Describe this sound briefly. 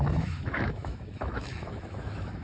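A large vehicle engine running and revving.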